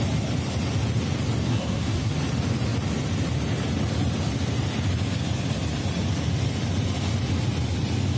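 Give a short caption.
Steady drone of a light propeller aircraft's engine and propeller heard from inside the cabin, deep and unchanging, with a thin high whine above it.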